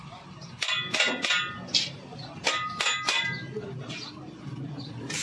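Chipping hammer striking a freshly welded steel frame joint about ten times in two quick clusters, knocking off slag, each hit ringing metallically. Near the end a stick-welding arc strikes and crackles with a steady hiss.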